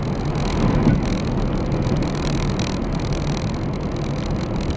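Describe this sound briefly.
Steady road and engine noise inside a car cruising at about 86 km/h.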